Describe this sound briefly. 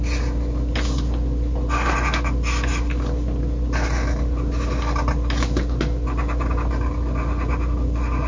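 Sharpie fine-point permanent marker drawn across paper in short, irregular strokes, going over outlines again and again to make the lines thicker. A faint steady hum runs underneath.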